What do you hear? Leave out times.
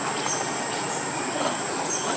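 Outdoor insect ambience.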